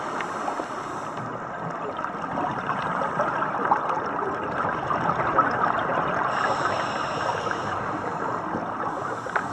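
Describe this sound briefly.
Underwater reef sound heard through a camera housing: a steady dense crackle.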